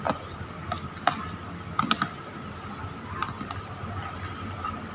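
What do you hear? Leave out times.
Metal spoon and fork clinking and scraping on a plate.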